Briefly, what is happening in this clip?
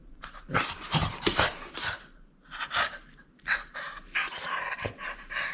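French bulldog breathing hard in irregular noisy gusts while tugging on a rubber ring toy.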